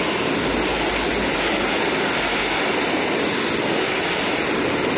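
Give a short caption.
Kärcher pressure washer spraying a jet of water onto a plastic mower grass catcher: a steady, unbroken hiss of spray.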